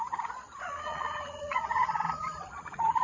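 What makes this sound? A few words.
turkey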